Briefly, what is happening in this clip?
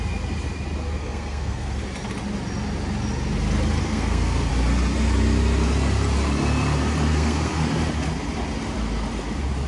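Motorcycle engine running while riding, its pitch shifting with the throttle, under a steady rush of air and road noise.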